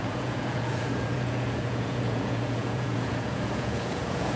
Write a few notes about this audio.
Walking in a small alley, Traditional Market, Traffic Sound, Freezer sound, Zoom H4n